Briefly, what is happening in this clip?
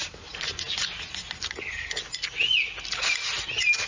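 Close-up eating sounds: rice being scooped from a bowl into the mouth with wooden chopsticks and chewed, with many small clicks and smacks.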